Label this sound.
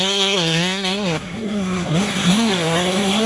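dirt bike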